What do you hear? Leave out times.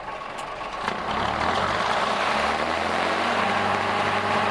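Recorded diesel locomotive engine sound laid over the model railway.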